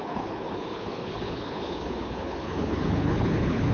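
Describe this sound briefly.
Trams running on street track.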